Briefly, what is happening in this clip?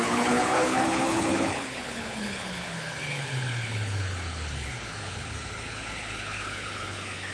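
Honda K20 four-cylinder in a Civic EG, revving up under full load on a chassis dyno.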